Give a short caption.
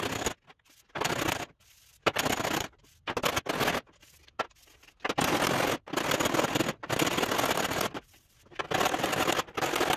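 Hand block-sanding with 80-grit paper across a welded steel door-bottom panel.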